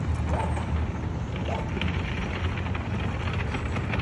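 City street ambience: a steady low rumble of traffic with faint passing voices.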